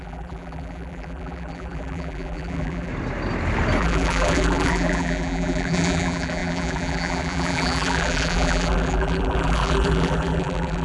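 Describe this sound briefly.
Road traffic passing by: about five vehicles in turn swell up and fade away.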